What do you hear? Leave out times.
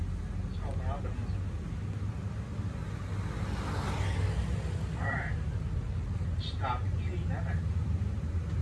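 Tour trolley bus driving, its engine giving a steady low hum heard from on board an open-sided car.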